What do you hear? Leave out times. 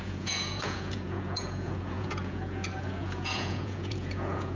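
Chopsticks clicking and scraping against a ceramic rice bowl during eating, with scattered light taps and clinks of tableware.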